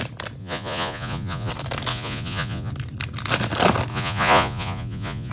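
Foil trading card pack crinkling in the hands and being torn open: a dense run of crackles, with two louder rips about three and a half seconds in.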